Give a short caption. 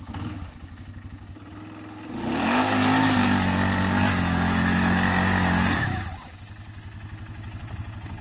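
Arctic Cat ATV engine idling.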